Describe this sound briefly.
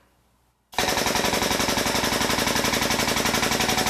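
Air-over-hydraulic ram jack's air-driven pump chattering in rapid, even pulses as it pushes a tube bender's die through a bend.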